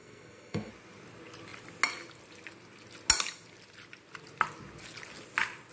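Metal spoon stirring sliced beef through its marinade in a bowl, clinking against the bowl five times about a second apart.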